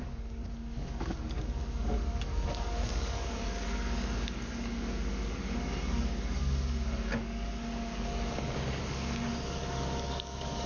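Tracked excavator's diesel engine running steadily, with a steady whine over it.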